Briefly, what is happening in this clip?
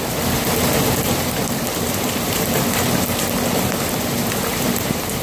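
Steady rain falling in a storm, swelling and easing slightly, with scattered sharp ticks of drops striking something close by.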